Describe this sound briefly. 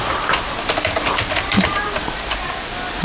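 Computer keyboard typing: a run of faint, quick keystrokes as a short line of code is entered.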